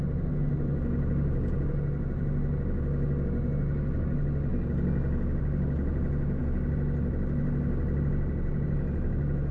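Older John Deere combine running, heard from inside its cab: a steady engine drone with a regular low throb a little more than once a second.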